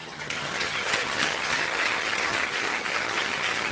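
Audience applauding: many hands clapping together, swelling over the first second and then holding steady.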